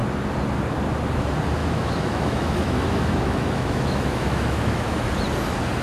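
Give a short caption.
Steady downtown street traffic noise, with a low engine hum underneath.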